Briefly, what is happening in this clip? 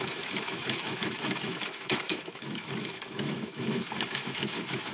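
Wooden compost sifter box shoved back and forth on its wooden glide rails over half-inch wire mesh: a continuous scraping rattle of wood on wood and compost shaking on the screen, in two long spells with a short pause between.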